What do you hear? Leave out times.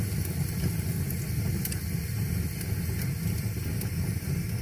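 Wood fire of split logs burning in a metal fire bowl: a steady low rumble and hiss of the flames.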